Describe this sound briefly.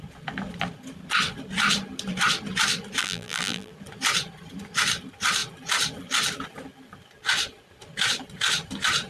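Kitchen knife slicing lemongrass stalks finely on a wooden cutting board.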